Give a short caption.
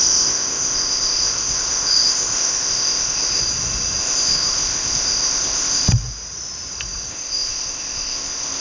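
Insect chorus trilling steadily in one high continuous tone, over a low rumble of wind on the microphone.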